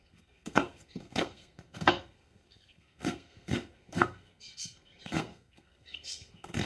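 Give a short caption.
Kitchen knife chopping onion on a wooden cutting board.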